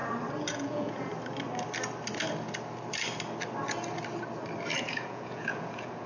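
Hard plastic parts of a Glock 43 magazine and its plus-two extension rubbing and clicking while handled in the fingers, with a few sharp clicks at irregular moments.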